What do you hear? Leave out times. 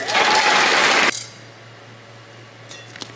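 Badminton match sounds on an indoor court: sharp shuttlecock strikes and shoes squeaking on the court mat.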